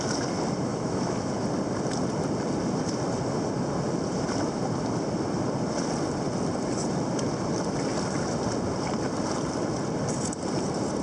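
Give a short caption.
River rapids rushing over rock, a steady loud even rush of fast water.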